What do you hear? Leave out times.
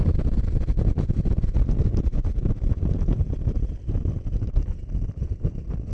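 Light biplane's propeller engine and wind rushing over the open cockpit on a low approach.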